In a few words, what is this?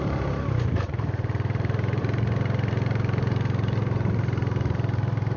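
engine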